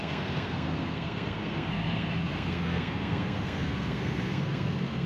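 Small engine driving a red piston air compressor, running steadily with a low hum, under a continuous hiss of air and soap foam spraying from a snow-foam wash lance.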